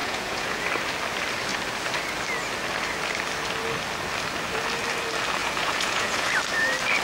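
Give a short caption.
Gravel crunching under pushchair wheels and footsteps on a dirt-and-gravel track, a crackle that grows louder as they come closer, with faint bird chirps.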